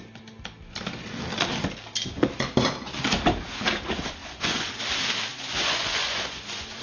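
A utility knife slits packing tape on a cardboard box, and the flaps are pulled open with a run of sharp clicks and knocks. About three and a half seconds in, bubble wrap crackles steadily as it is pulled out of the box.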